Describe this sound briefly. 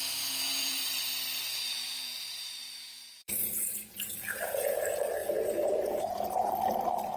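Buffing wheel on a small rotary tool polishing the brass burner tube of an antique blowtorch.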